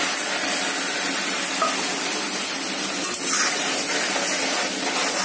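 Wet ground masala paste of mustard seed, coriander, chilli and garlic sizzling steadily as it hits hot oil in a heavy iron kadhai, and being stirred with a metal slotted spoon.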